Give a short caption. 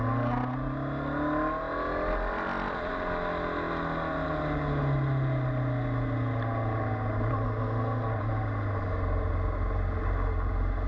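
Kawasaki Z800's inline-four engine heard from on board while lapping a track. The revs climb and fall again and again as the bike accelerates out of corners and slows into them.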